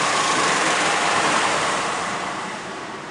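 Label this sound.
tyres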